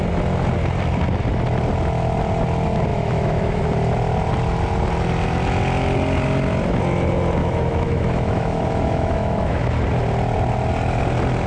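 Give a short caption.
Ducati Streetfighter 848's L-twin engine running at road speed, its pitch rising and falling gently with the throttle through the bends, over steady wind rumble.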